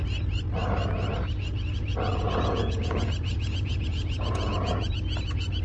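Rapid, steady chirping, many short chirps a second, over a low steady hum and patches of rushing noise.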